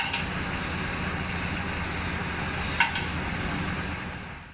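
Steady hum of forging-line machinery in the workshop, with two sharp metal clanks about three seconds apart. The noise fades out near the end and cuts off.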